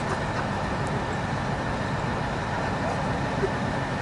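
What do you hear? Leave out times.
S7 PLS 16 4.0-S track tamping machine at work.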